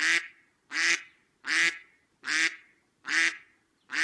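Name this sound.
duck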